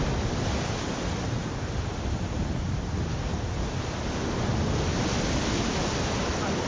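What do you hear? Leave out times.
Wind rushing over the microphone, mixed with waves breaking and washing against the jetty below: a steady, dense rush of noise.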